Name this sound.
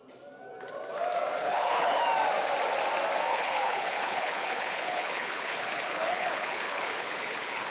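audience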